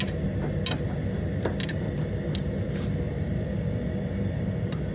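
A few short metallic clicks and taps as the squaring shear's back-gauge stop bar is cranked along its scale, over a steady low hum.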